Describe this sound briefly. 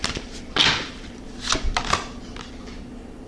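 A deck of tarot cards being shuffled by hand: a run of quick clicks and flutters.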